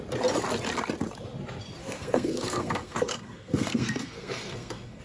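Hands rummaging through a bin of jumbled goods: steady rustling with irregular clinks and clatters of wire coat hangers and hard plastic.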